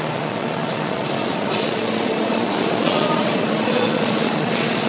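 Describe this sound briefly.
Background noise of a large locomotive repair workshop.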